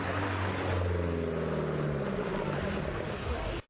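Car engine running, its note sliding steadily lower over the first two and a half seconds.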